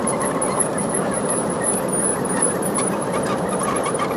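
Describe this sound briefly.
G-scale model hopper cars rolling past on garden-railway track: a steady rolling rumble of wheels on rail with irregular clicks as the wheels cross rail joints. A thin, high wavering squeal runs over it the whole time.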